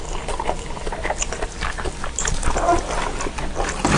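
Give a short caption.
Close-miked chewing of a large mouthful of rice and kimchi stew: irregular soft, wet smacks and clicks from the mouth.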